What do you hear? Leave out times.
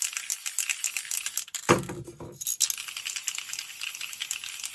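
Aerosol spray paint cans hissing in long, steady sprays with short pauses.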